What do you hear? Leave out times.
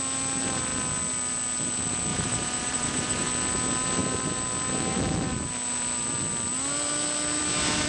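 A Bixler 3's electric motor and propeller, heard close up from a camera on the airframe.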